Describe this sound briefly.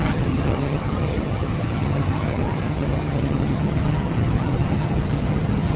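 Steady roar of the Iguazú Falls' water plunging over the cliffs, with a crowd of tourists talking faintly under it.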